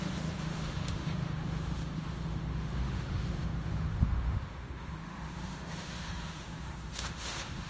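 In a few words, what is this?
vehicle engine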